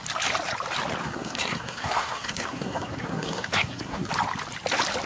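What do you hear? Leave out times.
Water splashing and lapping around a paddled recreational kayak on choppy water, with sharp irregular slaps of small waves and paddle strokes over steady wind noise on the microphone.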